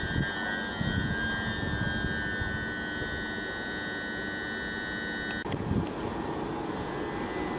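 Thameslink electric multiple unit moving slowly through the station, giving a steady high-pitched whine over the rumble of its wheels. The whine cuts off abruptly about six seconds in, leaving rumbling wheel-on-rail noise with a few knocks.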